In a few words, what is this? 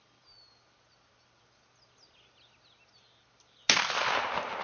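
shotgun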